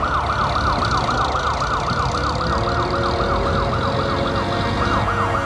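Police siren sounding in a fast yelp, a rising-and-falling wail repeating about five times a second, over a low rumble.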